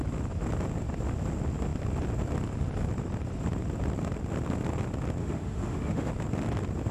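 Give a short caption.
Steady wind noise rushing over the microphone, with the BMW F 850 GS motorcycle's engine running beneath it at a constant riding speed.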